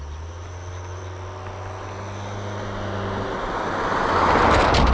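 An SUV driving along a paved road and passing close by. The low engine hum and tyre noise build steadily and are loudest near the end as it goes by.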